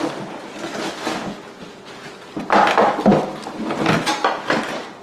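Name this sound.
packaging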